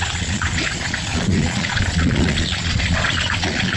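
Fishing reel being cranked to retrieve a lure, giving faint, quick clicking from about one and a half seconds in, with two low thumps of handling.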